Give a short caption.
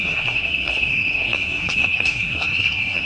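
A chorus of cicadas singing: one steady, high-pitched buzz that holds without a break.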